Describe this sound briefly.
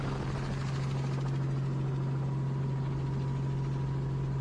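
Light helicopter in flight, heard from inside the cabin: the rotor and engine run with a steady low hum over a constant rushing drone.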